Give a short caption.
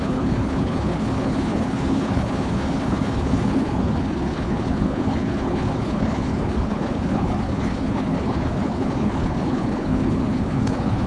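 Fire engine's diesel engine running steadily at raised revs to drive its water pump, a constant mechanical drone with a steady hum.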